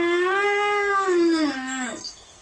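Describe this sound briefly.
Cattle mooing.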